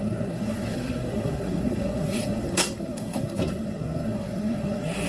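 Ceramic bowls set down and shifted on a wooden cutting board, giving a few light knocks about two and a half seconds in, over a steady low background hum. A brief hiss comes just before the sound cuts off at the end.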